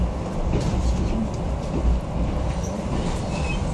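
Passenger train running along the track, heard from inside the carriage as a steady low rumble with faint clicks.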